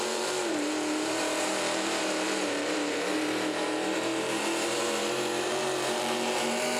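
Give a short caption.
Antique tractor's V8 engine running at high revs under full load as it drags a weight-transfer pulling sled.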